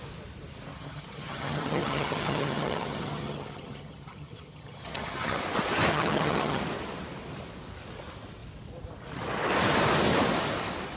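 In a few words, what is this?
ocean waves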